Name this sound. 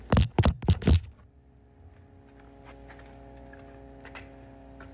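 car bumper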